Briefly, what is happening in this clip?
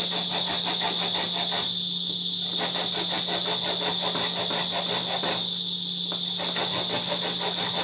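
Fresh corn being grated off the cob on a metal hand grater into a bowl: runs of quick rasping strokes with short pauses between them. A steady high-pitched whine runs underneath.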